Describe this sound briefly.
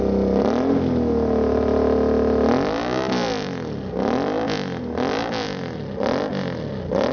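Suzuki V-Strom 650 XT's V-twin running through an Akrapovič slip-on exhaust with a catalyst section fitted to soften its sound.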